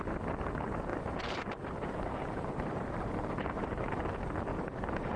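Steady, loud wind buffeting the microphone while travelling along a road, with a stronger gust a little before one and a half seconds in.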